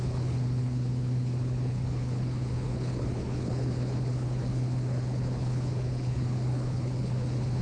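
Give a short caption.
Agricultural spray aircraft's engine and propeller running in a steady, unbroken drone in level low-altitude flight, with wind noise rushing over the cowling-mounted microphone.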